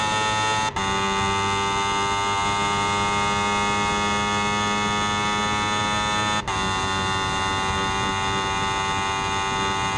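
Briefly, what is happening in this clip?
Single-seater race car engine heard onboard, accelerating hard through the gears: the pitch climbs.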